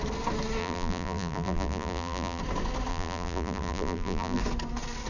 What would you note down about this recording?
a bunch of fruit flies trapped under a plastic wrap. roland r-07